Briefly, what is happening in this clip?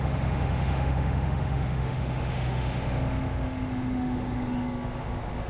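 Truck's diesel engine running steadily under way, heard from inside the cab with road noise.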